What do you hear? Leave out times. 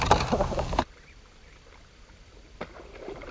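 Water splashing and knocks at the side of a kayak as a hooked bass is fought at the surface.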